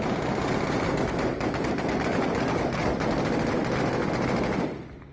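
Sustained rapid automatic gunfire: a dense, loud string of overlapping shots that dies away about four and a half seconds in.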